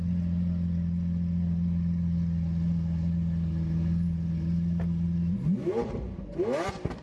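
Lamborghini Aventador LP700-4's V12 engine idling steadily, then about five seconds in revved sharply twice, the pitch rising and falling with each blip of the throttle.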